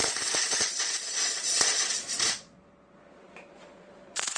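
MIG welder crackling as it lays a weld on the sheet-steel front panel: one burst of about two and a half seconds, then a short second burst near the end, as in tack or stitch welding.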